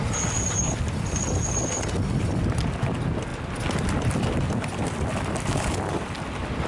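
Wind buffeting the microphone, with rumble and rattle from a mountain bike and its mounted camera riding fast over a rough forest dirt track. Two brief high whistles come about half a second in.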